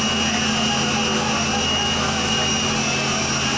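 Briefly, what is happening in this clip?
Small electric RC helicopter running: a steady high motor whine over the buzz of the main and tail rotors.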